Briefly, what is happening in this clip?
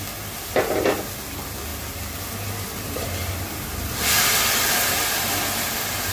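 Cut vegetables sizzling in a little hot oil and leftover water in a stainless steel pot.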